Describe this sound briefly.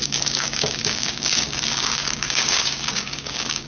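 Clear plastic shrink-wrap crinkling and crackling as it is peeled and crumpled off a cardboard sardine box, in an irregular run of sharp crackles.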